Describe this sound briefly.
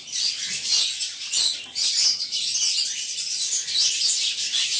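Many small caged birds chirping and twittering at once, a dense unbroken chorus of high, quick calls.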